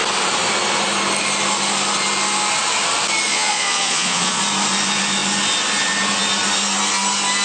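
Table saw running steadily with its blade ripping thin strips of sapele.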